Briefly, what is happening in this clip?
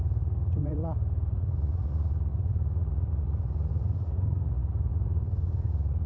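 Motorcycle engine running at low speed in slow traffic, a steady low rumble throughout.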